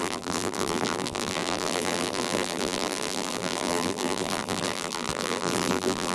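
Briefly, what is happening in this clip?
Brown kraft packing paper being crumpled and stuffed by hand into a cardboard box: a dense, continuous crinkling and crackling.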